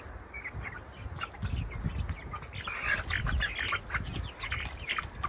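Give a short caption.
Domestic hens clucking in many short calls as they feed together, over an irregular low rumble.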